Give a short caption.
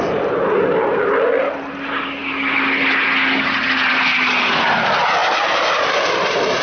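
Eurofighter Typhoon's twin jet engines, loud and continuous as the fighter manoeuvres overhead, with a hollow tone sweeping up and down in pitch as it moves.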